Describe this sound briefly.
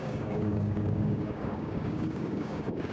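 Lawn mower engine running steadily while cutting grass, with wind buffeting the microphone.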